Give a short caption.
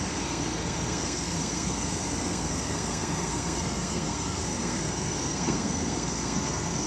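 Heavy machine-shop machinery running steadily.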